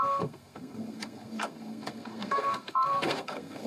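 Electric sewing machine sewing a straight stitch in short starts and stops, with a faint hum between two brief louder runs and scattered clicks.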